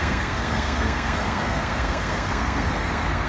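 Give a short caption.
Steady rushing background noise.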